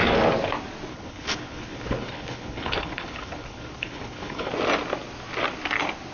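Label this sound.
banding machine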